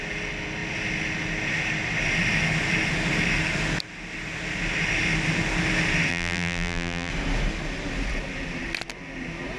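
Stand-up jet ski engine running hard at speed, heard from on board, with rushing water and wind noise. The sound breaks off abruptly about three and a half seconds in and picks up again, and there are a couple of sharp clicks near the end.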